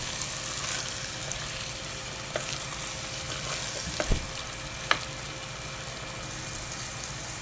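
Wooden spatula stirring a thick chickpea masala in an aluminium pressure cooker as it sizzles steadily on the heat. There are two light knocks of the spatula against the pot about four and five seconds in.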